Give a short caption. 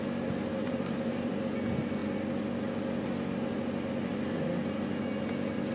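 Diesel freight locomotives running steadily, a constant low engine drone from an approaching train.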